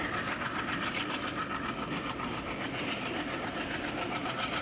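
Sabarmati Express passenger train running, a steady rumble and rattle heard from inside a coach.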